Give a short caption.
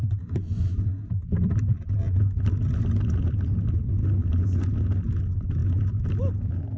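Mountain bike riding a trail: wind rumbling on the camera microphone over tyre noise.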